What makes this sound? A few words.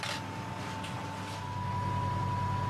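room hum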